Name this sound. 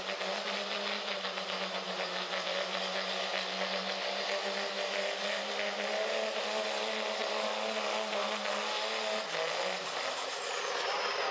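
diesel pickup engine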